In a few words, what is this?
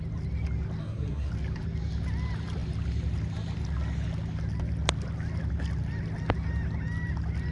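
bird flock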